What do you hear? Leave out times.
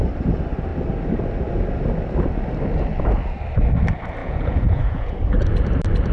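Wind buffeting the microphone of a camera carried on a moving electric unicycle: a gusty low rumble that rises and falls unevenly.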